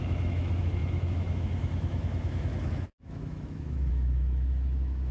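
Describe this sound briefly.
Heavy diesel truck engines running at low revs close by, a deep steady hum.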